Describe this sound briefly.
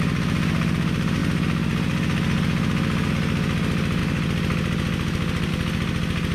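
Engine of a homemade four-wheel-drive mini-tractor built from a walk-behind tractor, running steadily while it drags three cultivator tines through the soil.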